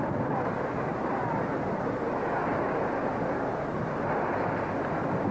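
Steady outdoor street ambience with the indistinct murmur of a gathered crowd's voices and no single sound standing out.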